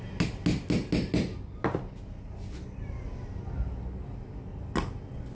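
Small hammer tapping metal on a pair of cuticle nippers held on a small metal block: five quick, sharp taps about half a second in, another a moment later, and a single tap near the end.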